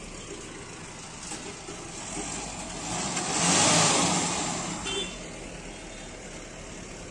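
Pickup truck engine idling steadily, with another vehicle passing close by about halfway through, its sound swelling and fading over about two seconds.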